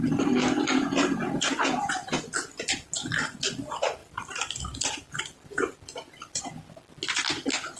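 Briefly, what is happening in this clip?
A person chewing and crunching fried fish wrapped in fresh lettuce: scattered short crunches and wet mouth clicks, quiet and irregular.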